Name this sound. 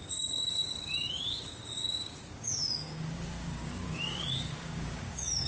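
bird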